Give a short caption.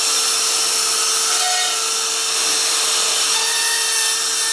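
CNC router spindle cutting a carved relief into a wooden panel: an even hiss of the bit chipping wood over a steady machine tone.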